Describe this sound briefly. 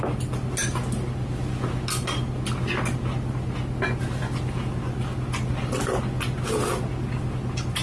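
Spoons and chopsticks clinking on bowls and a metal stew pot, with a few short whines from a small dog, over a steady low hum.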